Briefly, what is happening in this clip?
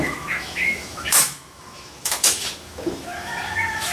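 Gas stove's push-and-turn ignition knob being worked, giving several sharp snapping clicks as the igniter sparks.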